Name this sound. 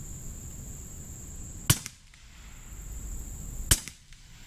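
air rifle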